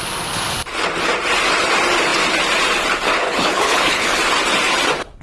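Heavy rain falling, a steady hiss that gets louder at a cut about half a second in and cuts off abruptly near the end.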